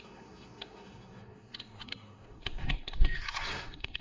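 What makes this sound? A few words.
keyboard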